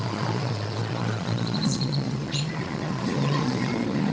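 Pickup truck engine running low and steady as it reverses a boat trailer down the ramp. Thin bird chirps sound above it in the first half.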